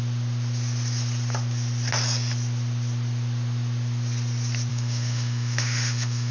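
Embroidery floss being drawn through fabric stretched in a hoop: a few faint swishes of thread, over a steady low hum.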